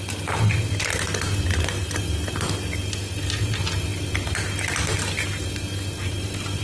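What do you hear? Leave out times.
Two cats eating dry kibble: irregular, crisp crunching clicks as they chew, over a steady low hum.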